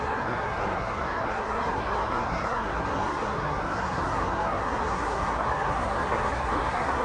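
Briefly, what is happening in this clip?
City street traffic.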